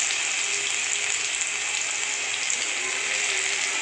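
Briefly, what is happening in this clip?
A spatula scrapes and taps in a steel wok with a few sharp clicks.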